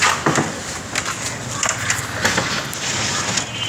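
A carved wooden door panel knocking and scraping as it is shifted on a bicycle cargo cart, with several short irregular knocks over outdoor background noise.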